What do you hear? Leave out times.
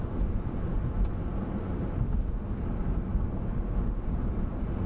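Engine and tyre noise of an emergency vehicle on a blue-light run, heard from inside the cabin: a steady low rumble.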